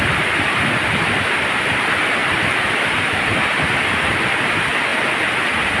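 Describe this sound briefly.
Heavy tropical rain falling steadily on a wet road and grass, a dense even hiss.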